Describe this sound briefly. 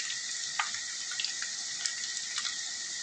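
Samosas deep-frying in hot oil in a pan: a steady sizzle with many small crackles and pops scattered through it.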